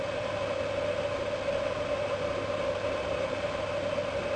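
A steady hum with a constant hiss underneath; no distinct sounds stand out.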